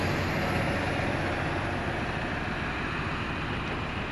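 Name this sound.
road traffic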